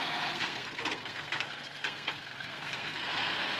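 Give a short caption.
Kubota L3608 tractor's diesel engine running steadily while it works the soil.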